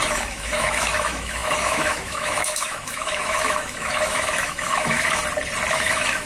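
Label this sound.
draining water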